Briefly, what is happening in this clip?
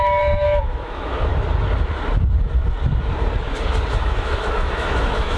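Steam locomotive No. 60163 Tornado, an LNER Peppercorn A1 Pacific, sounding its chime whistle: the tail of one long blast, a short break.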